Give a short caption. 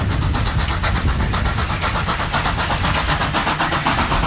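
South African Railways Class 19D steam locomotive working a passenger train, its exhaust beating in a fast, even run of chuffs over a heavy low rumble, growing stronger as it draws near.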